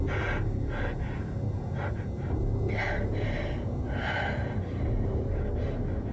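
Several sharp breaths and gasps from people coming to inside metal bucket helmets, over a steady low hum.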